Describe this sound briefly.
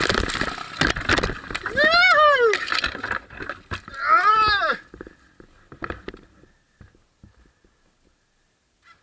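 Dirt bike working over rock.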